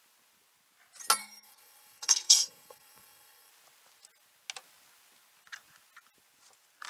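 Scattered sharp clicks and knocks, some in quick pairs, one with a short metallic ring: handling noise on a bass boat's deck as a caught bass and gear are moved about.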